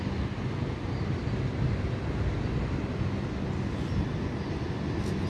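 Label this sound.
city ambience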